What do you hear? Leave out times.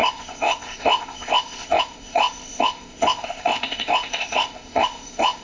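White-breasted waterhen calls played as a trapping lure.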